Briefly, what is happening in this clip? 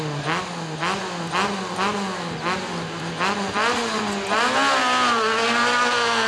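Rally car engine revving hard, its pitch climbing and dropping again and again with gear changes and lifts.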